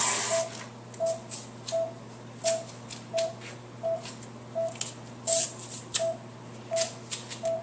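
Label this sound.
monitor beep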